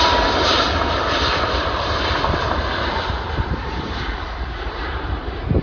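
Boeing 737 MAX 8's CFM LEAP-1B turbofan engines at takeoff thrust during the takeoff roll: a steady jet roar with heavy low rumble and a faint whine early on, slowly fading as the aircraft accelerates away down the runway. A short thump comes about five and a half seconds in.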